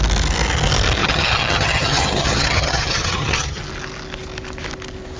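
Newspaper pages rustling under a hand, a dry papery rustle that dies away about three seconds in. Only faint scattered ticks and a steady low hum follow.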